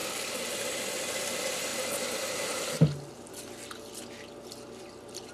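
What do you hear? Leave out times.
Kitchen tap running into a stainless steel sink as rice is rinsed by hand in a bowl. The water starts and stops in several stretches, with a few sharp knocks of the bowl in between.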